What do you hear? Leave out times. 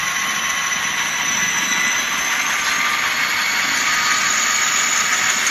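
N scale Bachmann Dash 8-40CW model diesel locomotives running with DCC sound: a thin, high diesel engine sound from the tiny onboard speaker, mixed with the rolling noise of the freight cars on track.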